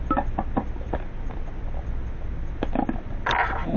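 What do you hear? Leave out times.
Plastic bento box being handled as its chopstick lid is opened.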